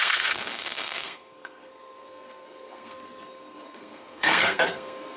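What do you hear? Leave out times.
Stick (arc) welding on a steel shovel blade: the electrode's arc crackles and hisses loudly.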